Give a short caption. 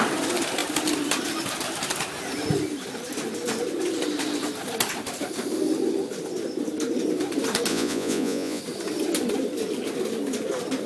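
A flock of domestic pigeons cooing continuously, many low coos overlapping.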